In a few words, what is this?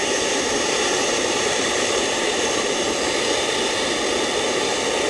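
gas torch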